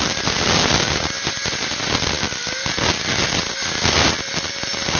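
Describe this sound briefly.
Hose-powered crack-cleaning saw running its blade through a concrete slab: a continuous high whine over a strong hiss, wavering in pitch as the blade takes load.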